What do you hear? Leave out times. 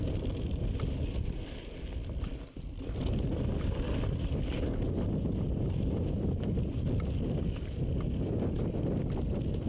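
Mountain bike descending a dirt and gravel singletrack: loud wind rushing over the camera microphone together with tyre rumble and the rattle of the bike, with occasional sharper knocks.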